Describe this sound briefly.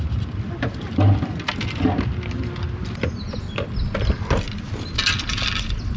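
Handling of fishing tackle.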